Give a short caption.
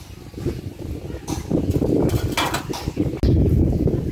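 A metal spoon mixing seasoned minced pork in a bowl, clinking and scraping against the bowl in quick irregular clicks.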